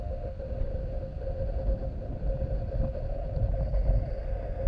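Wind rumbling on the microphone over a steady, constant-pitch hum.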